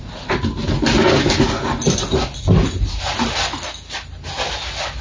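A foam packing insert being worked out of a cardboard box: knocks of the box and squeaky rubbing of the foam, with sharp knocks at the start and about two and a half seconds in.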